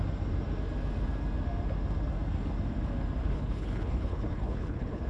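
Steady rumble of the boat's engine with wind buffeting the microphone, and water splashing against the hull as a tuna is gaffed alongside about three and a half seconds in.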